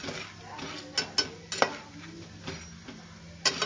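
Irregular sharp ticks and clicks from popcorn kernels heating in hot oil in an aluminium pressure-cooker pan, with a louder metallic knock or two near the end as the lid is brought onto the pan.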